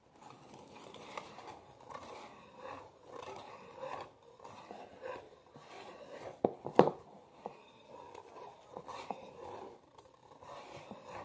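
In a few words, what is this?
whisk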